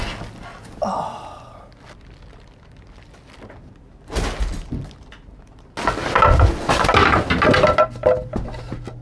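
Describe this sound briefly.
Crashing and thudding as a person and chair tumble to the floor, with things knocking and breaking.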